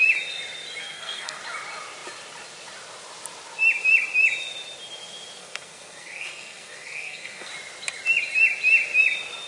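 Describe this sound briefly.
Wild turkey gobblers gobbling again and again.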